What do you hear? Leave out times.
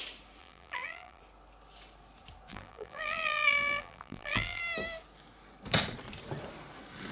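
Domestic tabby cat meowing over and over.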